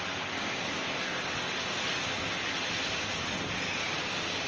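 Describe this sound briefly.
Steady, even rushing noise that holds at one level throughout, with no separate knocks or rhythm.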